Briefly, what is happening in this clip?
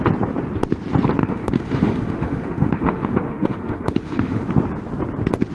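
Fireworks display going off continuously.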